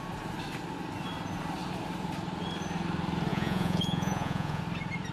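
A motor vehicle engine running on a road, a low steady hum that swells louder about three seconds in, as if passing close, then eases off near the end.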